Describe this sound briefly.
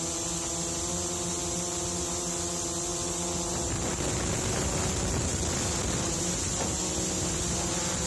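Multirotor drone's electric motors and propellers running steadily, heard from its onboard camera as a buzzing hum with a high steady whine.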